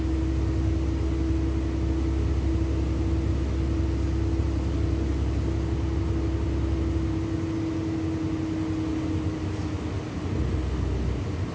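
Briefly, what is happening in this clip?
Inside a LiAZ-6213.65 articulated city bus on the move: a steady low engine and road rumble.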